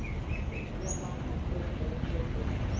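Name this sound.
bird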